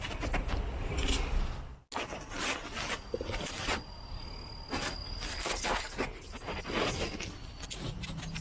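Scattered light clicks and scrapes of hands and small parts on a bicycle headset: an Allen key working a bolt at the head tube, then a red preload spacer being handled and fitted. The sound drops out briefly about two seconds in.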